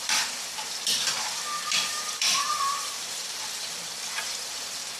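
Metal spatula scraping and knocking against a frying pan as sardines and tomatoes are stirred, over a steady sizzle of frying. About four scrapes come in the first two and a half seconds, then only the sizzle.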